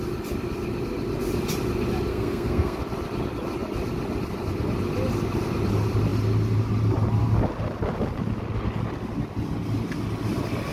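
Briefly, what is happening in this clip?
Diesel train engines running at close range, including a vintage green-and-cream diesel rail motor. It is a steady engine drone.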